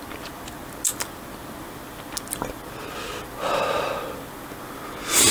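A man breathing heavily through his mouth, a sign of a lip and mouth burning from very hot sauce: one breath about half-way through and a louder, sharper gasp near the end. A sharp click about a second in.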